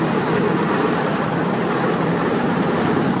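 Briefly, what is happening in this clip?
Bamboo train (norry) running along the rails at speed: a steady, loud rattle of its steel wheels on the track with the hum of its small engine.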